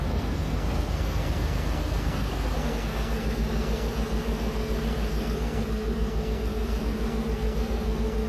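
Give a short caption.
Passenger ferry's engine running with a steady, pulsing drone and the rush of its churning wake.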